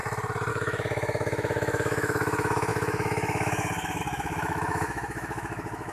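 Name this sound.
power tiller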